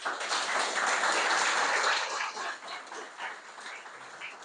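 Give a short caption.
A small audience applauding.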